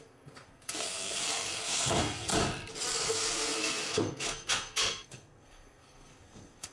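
DeWalt cordless drill running as it drives a screw into a metal wall-heater grille, starting about a second in and running for about four seconds, with a few sharp clicks near the end.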